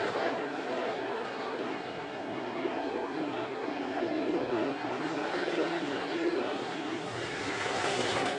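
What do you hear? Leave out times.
Several dirt-track race car engines running hard around the oval, with a steady haze of engine and tyre noise.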